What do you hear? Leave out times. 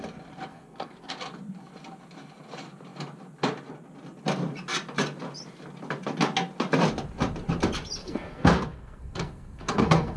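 Cover of a fluorescent ceiling light fixture being pushed and fitted back into place by gloved hands: an irregular run of clicks, knocks and rattles.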